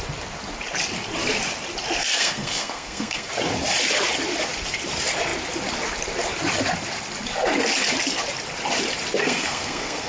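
Small waves lapping and splashing against the rocks and pebbles of a sea shoreline, with a few louder washes about two, four and eight seconds in.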